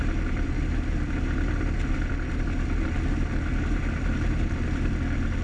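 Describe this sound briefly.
1925 Ford Model T's four-cylinder side-valve engine running steadily as the car drives along at road speed, with road and wind noise.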